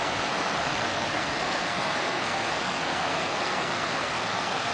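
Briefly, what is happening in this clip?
Steady rush of flowing river water, an even hiss with no breaks or changes.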